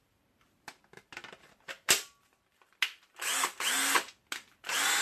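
DeWALT DCD731C2 14.4 V cordless drill's motor run briefly twice, each time spinning up and winding back down. Before that come a few plastic clicks and a sharp snap about two seconds in as the battery pack is handled.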